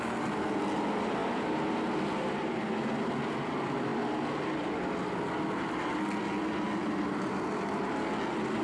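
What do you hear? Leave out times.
A pack of asphalt modified race cars running at racing speed, several V8 engines blending into one steady, loud drone. Their overlapping pitches rise and fall as the cars go through the turns.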